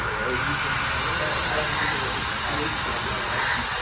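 HO scale freight train running on the layout, a steady whirring rolling noise from the cars on the track, with indistinct voices in the room.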